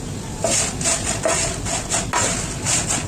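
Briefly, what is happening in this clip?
Whole dried red chillies being stirred and tossed with a wooden spatula in a nonstick frying pan as they dry-roast.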